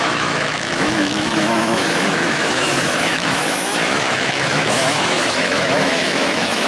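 Motocross dirt-bike engines revving hard, their pitch rising and falling with the throttle.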